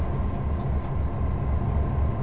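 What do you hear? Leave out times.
Class 59 locomotive's EMD two-stroke V16 diesel running steadily, mixed with the wheel-on-rail noise of a loaded freight train on the move.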